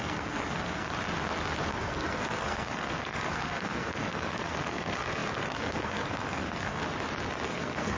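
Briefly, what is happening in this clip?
Steady rain falling on surfaces.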